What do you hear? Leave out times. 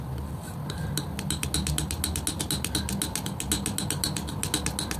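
Steel palette knife mixing and spreading thick acrylic paint on paper.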